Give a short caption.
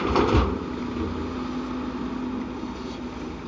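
Hydraulic excavator loading rock and earth into a dump truck: steady diesel engine hum, with several scattered thuds and clatters as material is dug and dropped.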